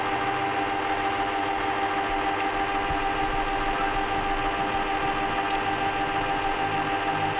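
Small chocolate fountain running: a steady motor hum made of several unchanging tones.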